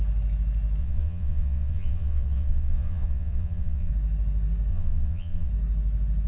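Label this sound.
animal call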